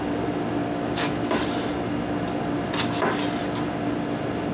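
Damascus-steel chef's knife slicing through a tomato, twice: each stroke is a faint slicing hiss ending in a sharp tap of the blade on a plastic cutting board, about a second and a half apart.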